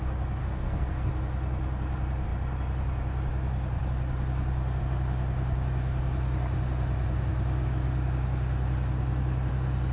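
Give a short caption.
A crane's diesel engine running steadily with a deep drone, heard from inside the operator's cab.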